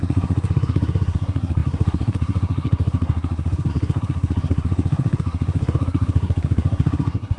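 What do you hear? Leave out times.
Motorcycle engine running steadily at low speed while the bike is ridden over a rocky dirt trail, heard from on the bike.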